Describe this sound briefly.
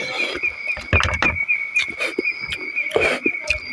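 Close-up chewing of a mouthful of pork curry and rice, with sharp wet smacks and crunches scattered through. Under it runs the steady pulsing chirr of night insects.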